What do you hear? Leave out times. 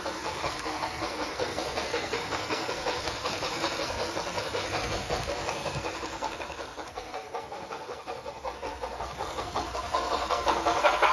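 Onboard sound system of a Bachmann HO-scale Pennsylvania Railroad K4 steam locomotive playing steam chuffing and hiss as the model runs.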